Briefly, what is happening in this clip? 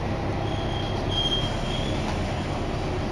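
Steady running rumble heard inside a Kanto Railway Joso Line diesel railcar.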